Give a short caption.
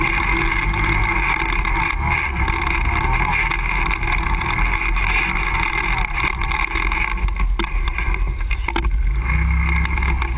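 ATV engine running steadily under way on a rough dirt trail, heard close from a camera mounted on the machine. Its note shifts a little as the throttle changes, with frequent knocks and rattles from the bumps.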